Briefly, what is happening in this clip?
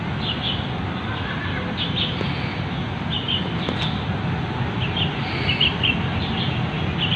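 Small birds chirping in short, repeated calls over a steady low background rumble of town traffic.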